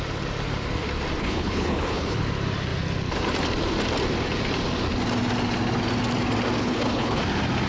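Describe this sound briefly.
Honda automatic scooter engine running while being ridden along a dirt road.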